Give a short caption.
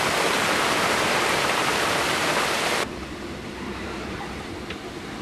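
Loud steady rushing hiss of wind, rain and water aboard a sailing yacht at sea.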